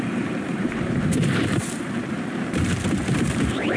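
Heavy rain pouring with low rumbles like thunder, and two heavy impacts, one about a third of the way in and another past the middle.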